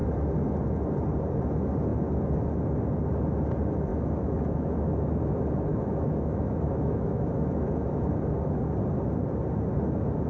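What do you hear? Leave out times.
Steady, loud drone of an airliner's engines and rushing air, heard inside the passenger cabin in flight.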